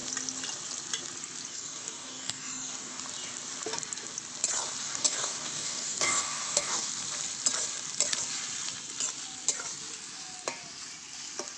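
Sliced onions sizzling in hot oil in a metal kadai, being fried for beresta. A metal spatula scrapes and taps against the pan as they are stirred, more often from about four and a half seconds in.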